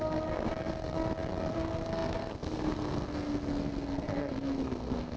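Motorcycle engine running steadily while riding, its note sinking slowly as the revs ease off, over a constant rush of wind noise.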